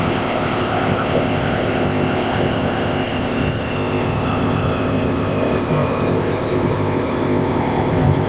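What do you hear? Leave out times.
CAF AS-2014 metro train running past the platform behind the screen doors.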